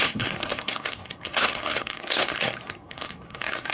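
Metallic foil pouch crinkling as it is handled and pulled open: several loud crackles with quieter rustling between.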